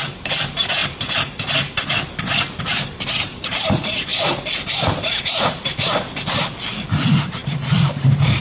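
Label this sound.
hoof rasp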